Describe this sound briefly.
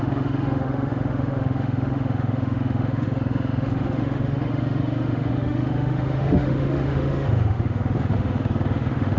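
Motorcycle engine running steadily under way, its note shifting a few times as the ride goes on.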